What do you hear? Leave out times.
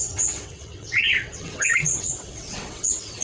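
Red-whiskered bulbul singing.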